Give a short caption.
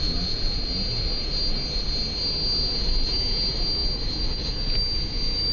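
50 mm electric ducted fan of a radio-controlled model jet in flight: a steady high-pitched whine that shifts a little in pitch, over a low wind rumble on the microphone.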